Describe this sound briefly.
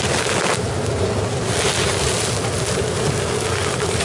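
Room tone: a steady low hum and hiss.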